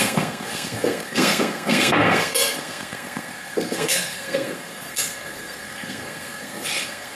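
Dishes and cutlery clattering as they are handled, with one loud clank about two seconds in and a few lighter knocks and clinks after it.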